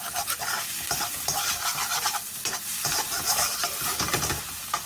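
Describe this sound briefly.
Vegetables sizzling in a hot wok over a gas flame, with a metal ladle scraping and knocking against the wok as they are stir-fried. The steady sizzle is broken by frequent short scrapes and clinks.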